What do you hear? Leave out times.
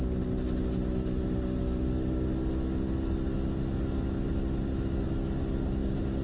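Vespa PX 150's single-cylinder two-stroke engine running through a DRC Victory Racing aftermarket exhaust. The engine holds a fairly steady note that drifts slowly in pitch.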